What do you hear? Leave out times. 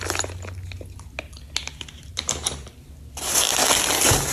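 Foam packing peanuts and bubble wrap rustling as a hand digs through them in a cardboard box.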